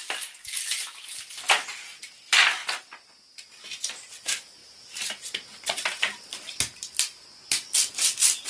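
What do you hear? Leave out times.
Irregular crunching, clicking and clattering, as of objects being handled or broken, with a steady high-pitched drone underneath.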